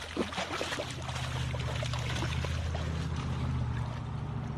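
A hooked pink salmon thrashing and splashing at the surface of shallow creek water, the sharp splashes thickest in the first second or so. A steady low rumble runs underneath.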